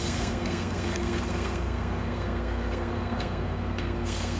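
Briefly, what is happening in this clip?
Bilevel commuter train standing at a station platform with its equipment running: a steady low hum at a constant pitch.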